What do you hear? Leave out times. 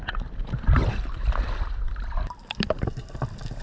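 Water gurgling and sloshing around an underwater camera as a diver swims.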